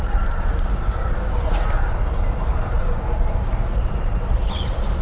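Outdoor ambience: a steady low rumble with faint bird calls, including a few short high chirps near the end.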